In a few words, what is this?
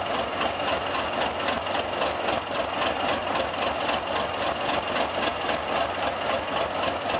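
diesel train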